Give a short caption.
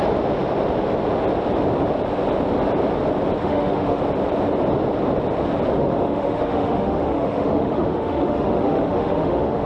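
Onboard sound of a Bixler 3 RC plane in flight: its brushless motor and 10x7 propeller running with a steady hum under a loud, even rush of wind on the microphone.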